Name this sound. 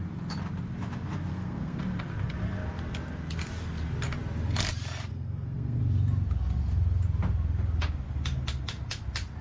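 metal clanks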